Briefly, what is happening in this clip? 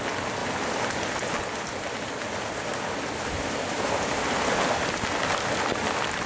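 Heavy rain falling steadily in a thunderstorm.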